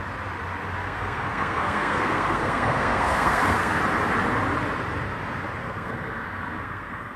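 A passing car: road noise that swells to a peak about halfway through and then fades away, over a steady low hum.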